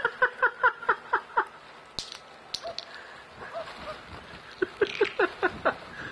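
A person's voice making a quick run of short, pitched yips, about five a second for two seconds, then a second, shorter run near the end, with a single sharp click in between.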